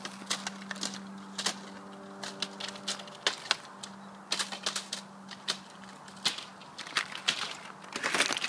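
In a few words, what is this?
ice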